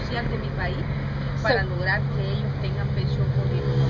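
Voices in the background, with a short phrase about halfway through, over a steady low hum.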